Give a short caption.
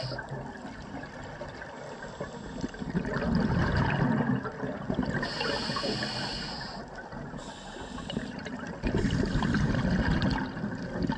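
Scuba regulator breathing heard underwater.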